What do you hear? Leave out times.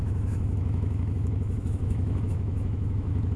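Harley-Davidson Softail's V-twin engine running steadily at cruising speed on a dirt road, a constant low rumble of firing pulses with no change in speed.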